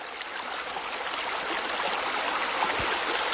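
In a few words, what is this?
water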